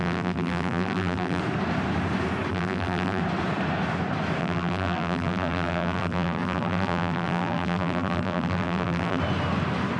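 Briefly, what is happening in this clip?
Football stadium crowd making steady noise.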